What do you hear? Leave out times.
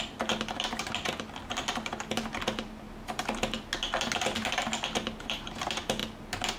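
Typing on an HHKB Professional 2 with Topre switches, the keyboard resting on a desk mat.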